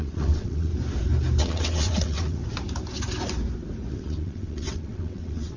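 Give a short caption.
Hands handling and pressing on a foam RC jet model's airframe: scattered scrapes and rustles.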